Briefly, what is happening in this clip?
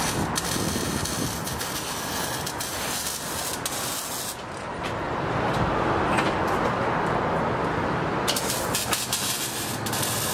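Crackling, hissing bursts of welding on a Dodge Charger's exhaust pipe during a muffler install, switching on and off in two long spells.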